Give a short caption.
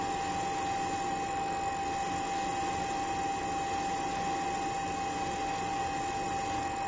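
ADEMS GMT II sharpening machine running steadily with a constant whine while manicure nippers are held against its spinning polishing wheel to polish their front faces.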